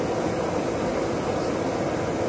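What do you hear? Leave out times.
Steady rushing noise of airflow and engines heard inside an aerial refuelling tanker at the boom operator's station.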